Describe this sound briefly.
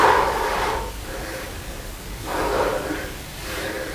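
A man breathing hard with the effort of an exercise.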